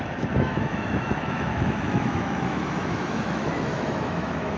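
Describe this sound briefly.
City street traffic.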